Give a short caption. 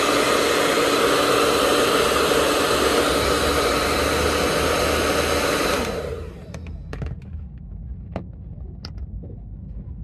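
Hot-air blower running with a steady rush of air, heating an acetone-wetted sole seam to soften the old glue.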